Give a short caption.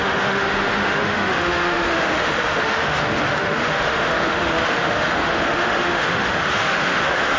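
Dual rear-mounted two-stroke engines of a vintage racing kart running hard at racing speed, heard on board.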